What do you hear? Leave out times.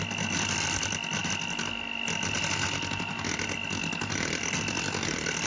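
Electric mixer running at low speed, its beaters churning flour into a thin kefir cake batter: a steady motor whine with the rattle and slap of the beaters in the bowl.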